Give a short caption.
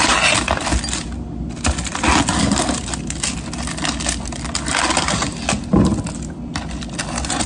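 Food-prep handling: a plastic salad container and plastic packaging crinkling and rustling, with a few sharp knocks and clinks of glass bowls and containers set down on the countertop.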